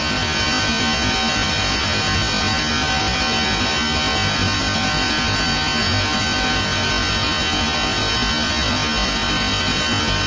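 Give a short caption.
Steady machinery hum of running water-cooled chiller plant equipment: a low rumble with several steady high tones held over it, unchanging throughout.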